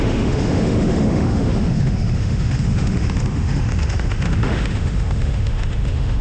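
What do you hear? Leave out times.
Wind buffeting the camera's microphone during a parachute descent under canopy: a loud, steady, low rumble.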